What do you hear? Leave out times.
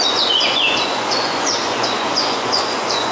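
Small birds chirping in the background over a faint outdoor hiss.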